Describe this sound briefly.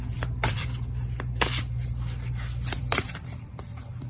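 Wise Dog Tarot deck being shuffled by hand.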